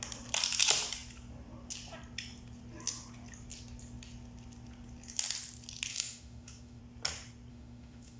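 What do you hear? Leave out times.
Cooked blue swimming crab shells cracked and pulled apart by hand.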